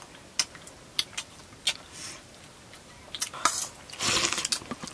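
Someone eating buffalo dry meat curry and rice up close: chewing with scattered sharp mouth clicks and smacks, and a longer, louder noisy stretch about four seconds in.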